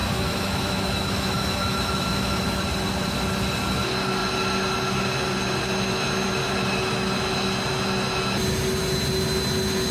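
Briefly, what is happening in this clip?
Jet aircraft on the flight line running steadily.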